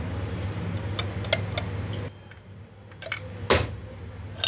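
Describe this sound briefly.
Metal tools and parts clinking against an aluminium gearbox case.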